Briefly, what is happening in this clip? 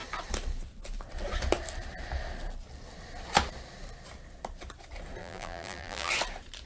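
Gloved hands opening cardboard trading-card boxes and handling the foil-wrapped packs inside. Faint, irregular tearing, scraping and rustling with occasional light knocks.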